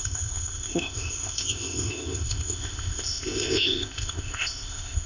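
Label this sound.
monkey drinking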